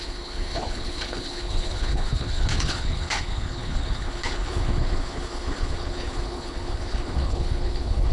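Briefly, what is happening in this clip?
Sharp metallic clanks and clicks from hand work at the coupling between two 115 series electric train cars, as the cars are joined, over a steady hum.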